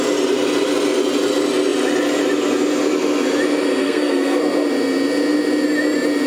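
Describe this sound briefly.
Electric hydraulic pump of a 1/14 scale Lesu Aoue ET26L RC excavator whining steadily, its pitch dipping briefly several times as the machine works.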